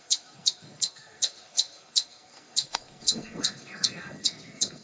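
Eastern chipmunk giving its chip call: short, sharp, high-pitched chips repeated evenly at about three a second, the species' typical alarm call.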